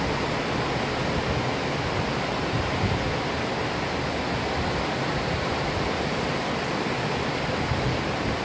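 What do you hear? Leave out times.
Heavy rain falling steadily in a continuous hiss.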